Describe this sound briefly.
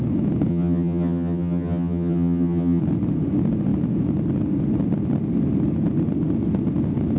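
Cabin noise of a Boeing 737-800 at takeoff thrust, heard from a window seat over the wing: its CFM56-7B turbofans and the airflow make a steady, low, even rush as the jet leaves the runway and climbs out.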